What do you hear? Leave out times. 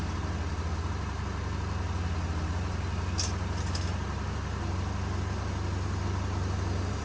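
Large truck's engine running, heard from inside the cab as a steady low drone, with a few faint clicks.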